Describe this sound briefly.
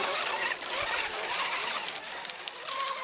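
Electric radio-controlled racing hydroplanes running at speed on the water: a high motor-and-propeller whine over the hiss of spray.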